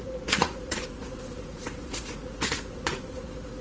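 A tarot deck being shuffled by hand: a series of short, sharp card clicks at irregular intervals, about seven in four seconds.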